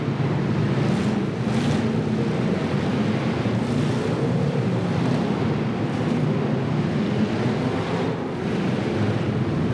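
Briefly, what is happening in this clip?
Several demolition derby car engines running and revving together in a loud, continuous din, their pitches rising and falling unevenly.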